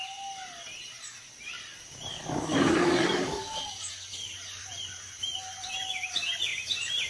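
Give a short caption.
Forest ambience: birds chirping and trilling over a steady high insect drone.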